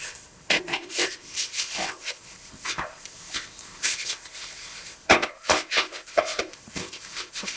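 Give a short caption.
Irregular knocks, clunks and cracks of firewood and the wood stove's metal parts being handled.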